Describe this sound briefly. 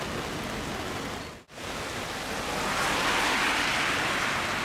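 Steady hissing outdoor noise with no distinct tones.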